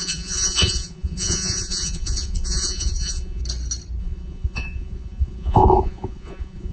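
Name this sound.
beads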